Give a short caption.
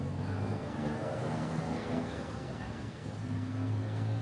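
Busy city street ambience: road traffic, cars, motorbikes and tuk-tuks, running steadily alongside, with passers-by talking nearby.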